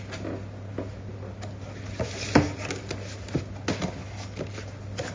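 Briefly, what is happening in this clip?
Plastic shrink-wrap being torn and crinkled off a cardboard box by hand, in irregular rips and crackles.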